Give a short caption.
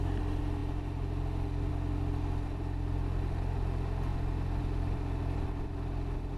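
BMW R1200RT's flat-twin engine running steadily under way, heard from the rider's seat.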